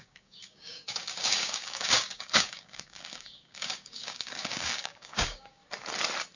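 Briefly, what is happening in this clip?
Clear plastic packaging bag crinkling in irregular bursts as a packed suit set is handled and opened.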